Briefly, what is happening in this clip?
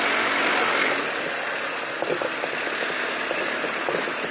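ATV engine running as the quad is ridden through a shallow stream and up a rough jungle trail.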